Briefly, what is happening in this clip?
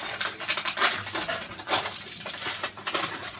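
Plastic snack packaging crinkling and rustling in irregular crackles as a packet of wafer rolls is worked open by hand.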